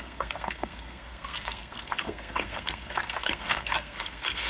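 A person chewing a mouthful of bunless double cheeseburger: faint, irregular soft clicks of the mouth, several a second.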